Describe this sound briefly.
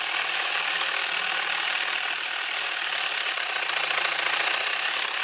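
Sewing machine stitching steadily with a low hum.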